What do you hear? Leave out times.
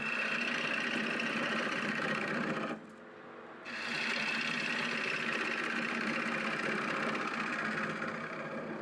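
Wood being worked by a tool against a spinning bowl blank on a woodturning lathe.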